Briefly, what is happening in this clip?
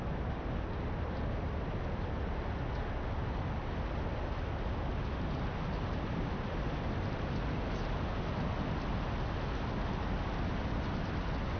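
A car driving on an open road.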